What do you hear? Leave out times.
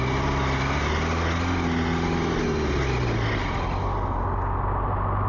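A road vehicle's engine running steadily while driving.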